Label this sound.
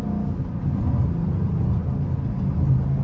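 car engine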